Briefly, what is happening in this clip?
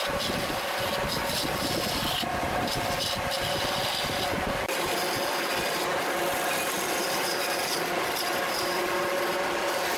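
Wood lathe running with a steady motor hum while a turning tool cuts the spinning wooden blank, a continuous rough scraping that swells and drops away with short breaks as the tool is worked along the piece.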